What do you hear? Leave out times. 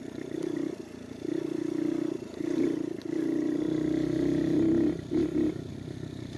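Viper 150cc dirt bike's single-cylinder engine running under way, its note rising and falling with the throttle and gear changes.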